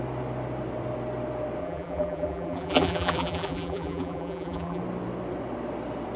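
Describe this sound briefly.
Car engine and tyre drone heard inside the cabin while driving, a steady hum.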